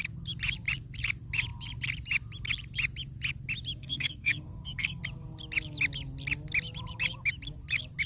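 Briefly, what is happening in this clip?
Kingfisher nestlings in an earth burrow, chirping rapidly and without a break in high, dense calls.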